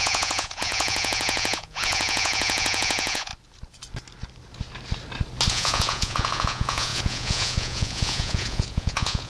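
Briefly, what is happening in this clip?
Airsoft gun firing on full auto.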